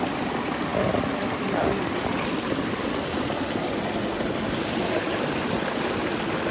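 Small rocky mountain stream running over boulders and spilling down low cascades: a steady, even rush of water.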